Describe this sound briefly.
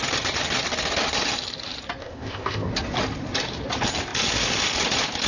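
Impact wrench rattling as it runs down the bolts of excavator track shoes, in bursts separated by a short pause with metal clinks.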